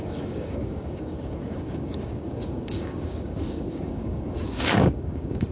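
Light rustles and clicks of handheld camera handling while walking on a dirt path. About four and a half seconds in comes one loud, brief rubbing noise on the microphone.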